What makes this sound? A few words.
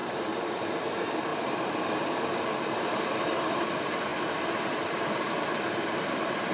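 gas turbine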